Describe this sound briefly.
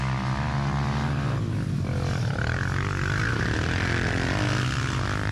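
Several youth dirt bikes running hard.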